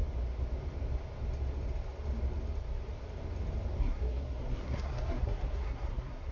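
Steady low rumble and road noise of a moving vehicle, heard from inside.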